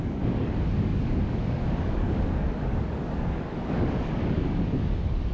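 Surf breaking and washing up a sandy beach in steady noise, with gusty wind buffeting the microphone as a heavy low rumble.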